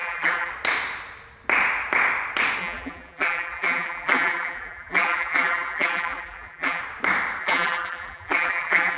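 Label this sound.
taps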